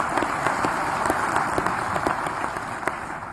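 Audience applauding: a dense patter of many hands clapping that dies away near the end.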